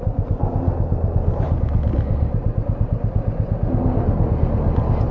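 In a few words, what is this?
motorcycle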